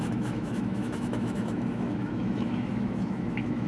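A pen writing on a paper sticky note: light scratching strokes of the nib for the first couple of seconds, then stopping, over a steady low hum.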